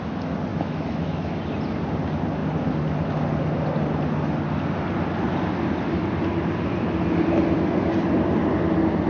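Engine droning steadily as it gradually grows louder, with a low hum that shifts slightly in pitch.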